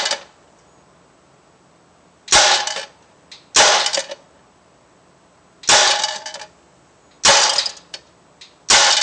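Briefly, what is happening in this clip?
Crosman AK1 CO2 BB rifle fired on semi-auto, one shot at a time.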